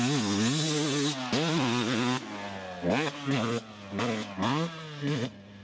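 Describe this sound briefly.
2020 Yamaha YZ250's single-cylinder two-stroke engine ridden hard off-road. It revs up and drops back again and again as the throttle is worked and gears change, in loud bursts with short lulls between them.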